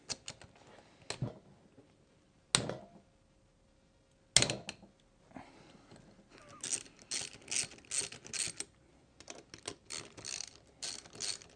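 Socket ratchet working the cylinder-head bolts off a Braaap ST250 engine: a few scattered clicks and two sharp loud clicks, then from about halfway a quick run of ratchet clicking in short strokes, several a second.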